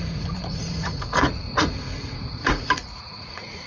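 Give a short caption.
Scattered sharp metal clicks and taps as a small gear, its shaft and a flathead screwdriver are worked into place in a motorcycle engine case, trying to line the gear up with the starter gear.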